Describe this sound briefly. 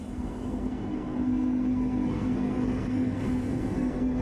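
Express passenger train running through without stopping.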